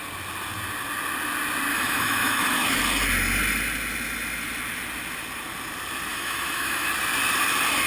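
Two vehicles passing by, each a rush of tyre and engine noise with a low rumble that swells up and fades away: one about two and a half seconds in, the second near the end.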